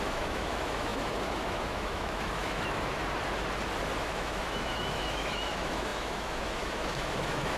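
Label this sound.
rushing noise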